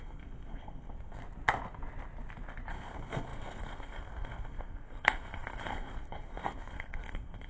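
Plastic shrink-wrap on a DVD case crinkling and scraping as it is cut open with a knife: irregular crackling with small clicks, and two sharper clicks, about one and a half seconds in and again a little past halfway.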